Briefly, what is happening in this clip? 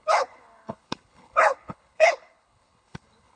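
A six-month-old American Staffordshire terrier puppy barking in protection-work agitation: seven short, sharp barks.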